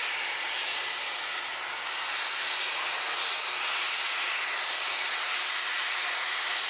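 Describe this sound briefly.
Airliner jet engines running at high power on departure, loud and steady.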